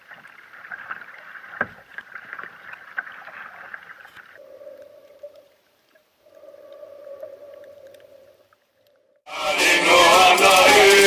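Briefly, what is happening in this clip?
Kayak paddle dipping and splashing in the water, with faint slapping and dripping sounds from the strokes.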